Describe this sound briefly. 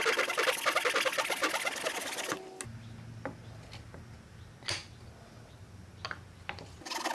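A handsaw cutting through a small block of wood, with quick back-and-forth strokes in several separate runs and short pauses between them. In one quieter pause there are a few light clicks and one sharp knock, as small wooden pieces are handled on the workbench.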